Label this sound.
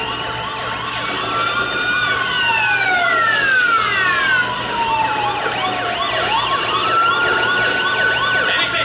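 siren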